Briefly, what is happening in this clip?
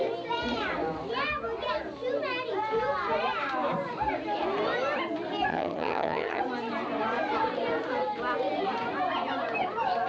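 Many young children talking and calling out at once, a steady babble of overlapping voices with no one voice standing out.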